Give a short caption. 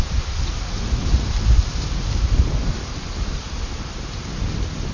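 Wind buffeting the microphone.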